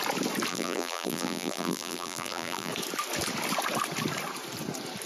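Hands groping and splashing in shallow, muddy pond water while feeling for fish by hand, with small, irregular splashes and drips.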